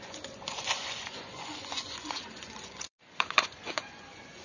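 Potting compost tipped from a plastic pot into a thin plastic cup: the plastic crinkling and the soil rustling in, with a few sharp clicks about three and a half seconds in.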